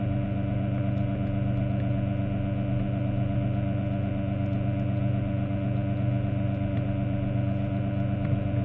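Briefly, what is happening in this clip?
Underwater scooter (diver propulsion vehicle) motor humming steadily underwater, an even pitched drone with no change in speed. A few faint clicks sound over it.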